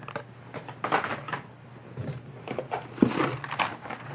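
Blister-packed die-cast toy cars on their card backings being handled and shuffled, with irregular plastic clicks and crinkles as hands dig into a cardboard shipping case.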